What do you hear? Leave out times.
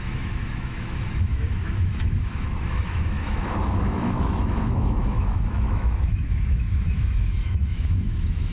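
De Havilland Canada DHC-3 Otter floatplane's engine and propeller running steadily as it comes in low and lands on the water.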